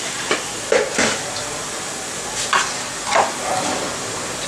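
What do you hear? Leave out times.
Tempering spices (mustard seeds, cumin, fenugreek, urad dal and chana dal) frying in a little oil in a pan and stirred with a spoon: a faint steady sizzle under irregular sharp clicks and taps.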